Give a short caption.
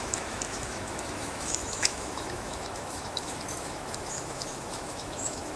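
Pembroke Welsh corgi lapping water after strenuous exercise: faint wet splashing with many quick, irregular high clicks and a few brief clinks.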